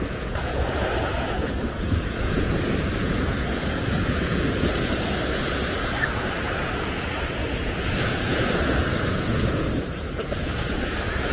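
Small waves washing onto a sand beach, with wind rumbling on the microphone.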